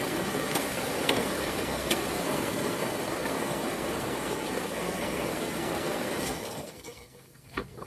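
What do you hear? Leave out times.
Vehicle engine idling steadily, heard from beneath the vehicle, with a few light clicks.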